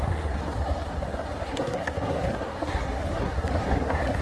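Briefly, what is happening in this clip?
Motorcycle engine running steadily under way on a rough dirt track, with occasional short knocks as it rides over bumps.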